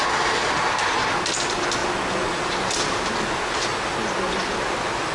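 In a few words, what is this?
ambient noise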